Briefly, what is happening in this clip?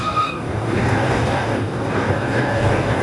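Lorain 80-J cable shovel heard from inside its cab: the diesel engine running under load with steady clatter from the gears and cable drums as the machine digs.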